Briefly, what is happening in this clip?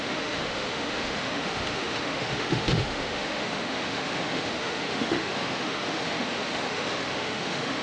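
Steady hiss of falling water, with a few short knocks.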